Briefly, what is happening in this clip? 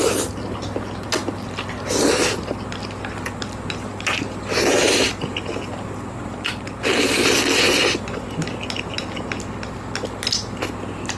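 Close-up eating sounds of a person eating instant noodles with chopsticks: chewing and mouth smacks.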